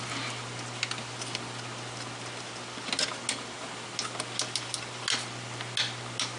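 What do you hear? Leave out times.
Cables being handled and dressed inside a computer case.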